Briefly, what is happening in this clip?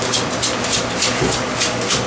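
Paper towels rustling and crinkling as they are torn and handled, a dense run of small crackles and clicks. A few sharper knocks.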